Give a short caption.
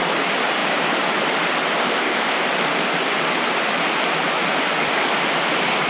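Small forest trout stream running over a shallow riffle: a steady, even rush of water.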